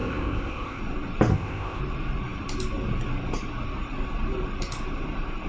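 A few sharp computer mouse clicks, some in quick pairs, over a steady low hum of room and computer noise.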